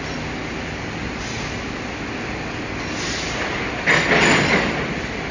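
Freight train of Pertamina Jet A-1 fuel tank wagons rolling past on steel wheels, a steady rumble, with a louder clattering burst about four seconds in.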